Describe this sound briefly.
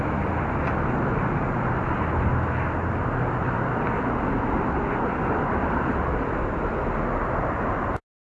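City street ambience recorded through a tiny spy camera's built-in microphone: steady traffic noise with indistinct voices of passers-by, all sounding muffled and narrow.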